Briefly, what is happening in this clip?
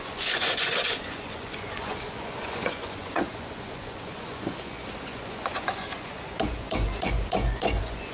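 Elder hand-drill spindle spun back and forth between gloved palms, rubbing in the notch of a wooden hearth board in fast, dense bursts.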